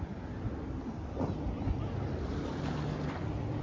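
Steady drone of watercraft engines, with water rushing and wind buffeting the microphone; a couple of short splashy thumps about one and a half and two seconds in.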